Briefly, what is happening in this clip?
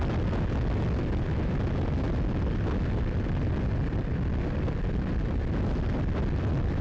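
Loud, steady wind buffeting on the microphone of a motorcycle riding at highway speed, with the motorcycle's engine running underneath.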